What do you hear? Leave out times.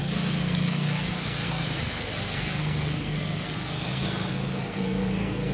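Traffic noise: a steady hiss with the low hum of a vehicle engine running nearby, its pitch shifting a few times.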